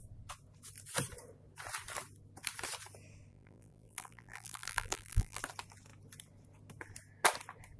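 Crumpled newspaper wrapped round a plastic bottle crinkling and rustling as it is handled, in faint short irregular spells, with one sharper crackle near the end.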